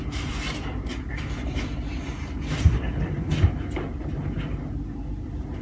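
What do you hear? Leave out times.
A dog wearing an inflatable cone collar moving about a room with wooden floors, making scattered light clicks and taps.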